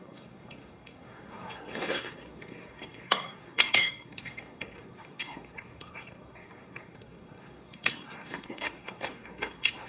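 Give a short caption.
Close-miked chewing and wet mouth smacks from a mouthful of spicy marinated-crab bibimbap, a dense run of short clicks, with occasional light taps of chopsticks against ceramic bowls.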